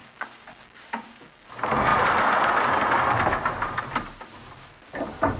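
A few light clicks and knocks, then a metal rolling shutter rattling as it is pushed up for about two and a half seconds, and a couple more knocks near the end.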